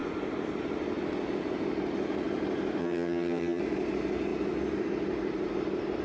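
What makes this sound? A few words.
model truck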